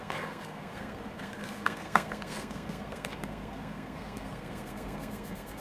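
Coloured pencil scribbling on paper in rapid back-and-forth strokes near the end, laying down a test swatch. Before that, a few soft scrapes and sharp taps of pencils being handled; the loudest tap comes about one and a half seconds in.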